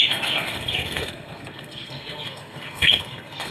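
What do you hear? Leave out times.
Small pet parrots, budgerigars among them, giving sharp rising chirps.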